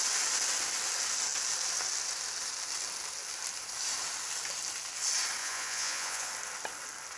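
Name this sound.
frying batter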